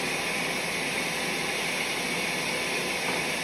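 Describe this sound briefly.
A few light clicks and knocks.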